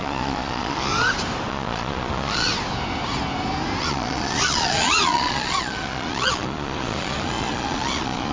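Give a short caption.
A 5-inch FPV freestyle quadcopter's motors and propellers whining, the pitch swooping up and down again and again with the throttle, over a steady rushing background.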